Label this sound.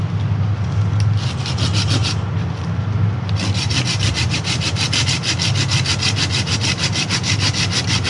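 hand saw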